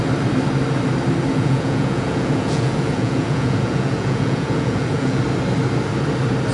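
Steady roar of a glassblowing hot shop's furnace, burners and exhaust fans running, with a low hum under it and a brief high tick near the end.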